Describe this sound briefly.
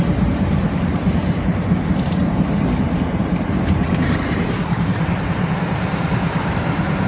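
Car driving, heard from inside the cabin: a steady low engine and road rumble.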